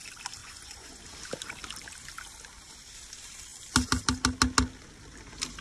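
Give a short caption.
Pool water trickling steadily.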